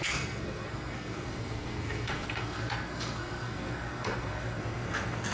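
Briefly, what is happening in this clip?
Scattered metallic clinks and taps of hand tools and metal parts during suspension work on a car on a lift, over a steady low hum.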